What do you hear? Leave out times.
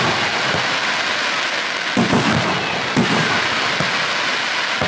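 Aerial firework shells of 2.5 to 5 inch bursting overhead in a professional display.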